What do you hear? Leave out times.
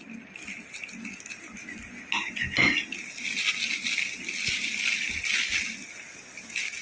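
Kitchen knife slicing Chinese sausage on a ceramic plate: the blade knocks and clinks against the plate in irregular taps, with a few louder clinks.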